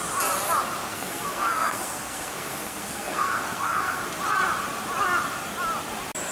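Crows cawing: a string of short, harsh calls coming every second or so, loudest about two-thirds of the way through.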